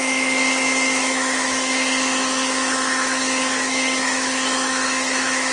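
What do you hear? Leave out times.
Hair dryer running steadily, a whooshing blow with a strong motor hum, drying cleaning fluid off a circuit board.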